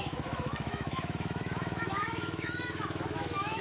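Children's high voices calling and shouting over a steady, fast-pulsing low engine drone.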